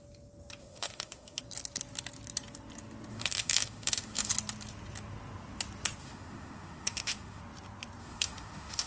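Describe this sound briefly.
Paper-and-plastic wrapping on an LOL Surprise! Under Wraps doll capsule being torn and peeled off by hand, in bursts of tearing and crinkling.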